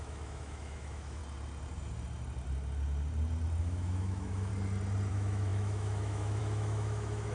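BMW Z4 3.0i's 3.0-litre inline-six engine idling with the hood open, a steady low hum that grows louder and rises slightly in pitch about two and a half seconds in.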